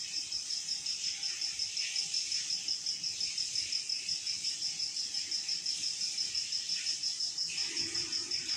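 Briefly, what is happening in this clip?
An insect's steady, high-pitched pulsing trill.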